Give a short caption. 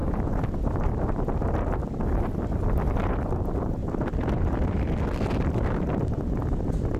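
Strong gusty wind of a dust storm buffeting the phone's microphone: a loud, steady rumble that swells with the gusts.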